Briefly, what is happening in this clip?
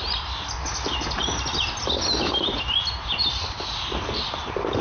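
Hollow plastic ball-pit balls clattering and rattling in a plastic shell pool as puppies climb in and dig through them, in irregular bursts of knocks.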